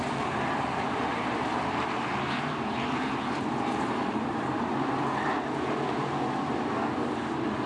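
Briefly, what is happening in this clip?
A pack of BriSCA F1 stock cars racing on a tarmac oval. Their V8 engines run together in one loud, continuous din, with no single car standing out.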